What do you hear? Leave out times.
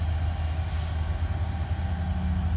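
Norfolk Southern diesel-electric locomotive running with a deep steady rumble at the head of a coal train.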